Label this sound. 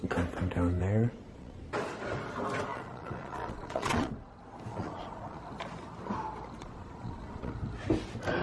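voices, footsteps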